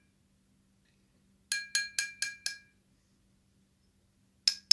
Sound effects > Objects / House appliances
Glass handling 01
I tapped on an empty glass with a pen - Quality: bit of reverb from the lack of sound-proofing.